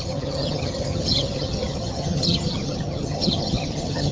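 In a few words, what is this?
bird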